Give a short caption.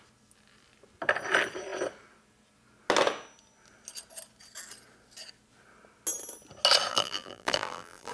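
Heavy steel transmission parts knocking and clinking by hand.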